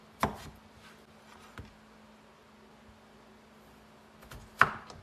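Kitchen knife cutting through raw potatoes and knocking on a wooden cutting board: a few sharp knocks, the loudest about half a second in and near the end, over a faint steady hum.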